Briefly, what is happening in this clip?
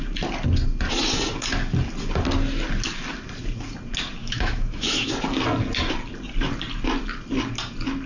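Two people eating pork leg with dal and rice by hand: irregular wet chewing, smacking and slurping, with squelching as fingers mix the rice and dal on steel plates.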